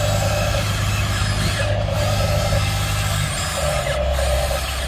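Small electric motors of radio-controlled toy excavators whirring in short on-off runs as the booms and buckets move, over a steady low hum that drops in pitch about three and a half seconds in.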